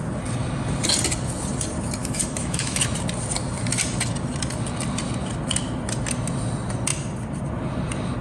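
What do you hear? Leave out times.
Grey injection-moulded plastic model-kit parts being handled and the fuselage halves pressed together in a dry fit. About a dozen irregular sharp plastic clicks and taps.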